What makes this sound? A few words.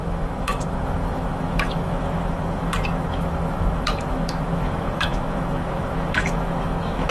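dripping faucet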